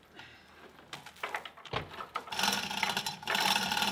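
Manual one-ton chain hoist worked by its hand chain, lifting a 2,000-pound tote of feed: the chain rattles and clatters, getting much louder after a knock about one and a half seconds in.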